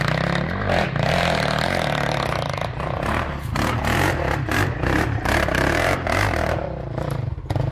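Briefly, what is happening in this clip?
Enduro dirt bike engine revving hard and unevenly as the bike climbs through loose dirt.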